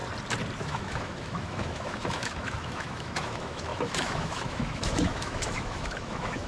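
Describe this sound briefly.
Wind buffeting the microphone and water lapping against a small outrigger fishing boat, with many light, scattered knocks and clicks.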